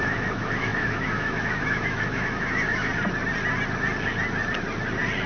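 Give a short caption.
A large flock of geese honking in flight, a dense chorus of many overlapping calls.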